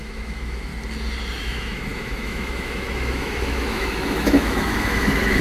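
Regional train moving slowly through a station: a steady low rumble with a high steady tone that grows louder in the second half, and a sharp knock about four seconds in.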